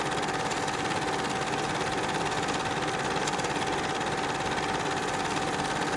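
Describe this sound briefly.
Super 8 film projector running: a steady mechanical whir with a constant hum over hiss.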